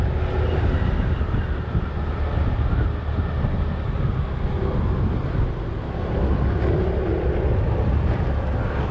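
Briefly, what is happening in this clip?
Steady low rumble of a motorcycle riding in traffic, with wind buffeting the microphone.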